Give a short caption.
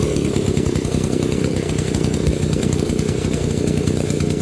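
Old two-stroke chainsaw sawing through a log, its engine pitch repeatedly dropping under load and climbing again.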